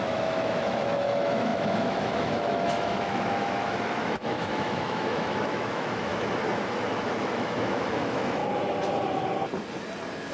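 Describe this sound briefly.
Running noise inside a moving commuter train car: wheels on the rails and a steady rumble.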